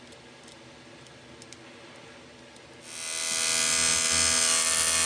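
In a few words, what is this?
hair trimmer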